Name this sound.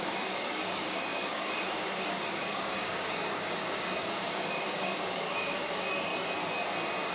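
vacuum cleaner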